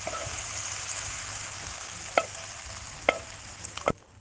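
Onion-tomato masala sizzling in coconut oil in a frying pan as it is stirred and scraped out, with a few sharp clicks of the spoon against the pan. The sizzle cuts off suddenly about four seconds in.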